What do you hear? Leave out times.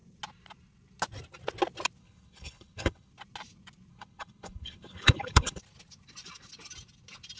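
Kitchen prep handling: scattered knocks and clicks of utensils and containers on a countertop.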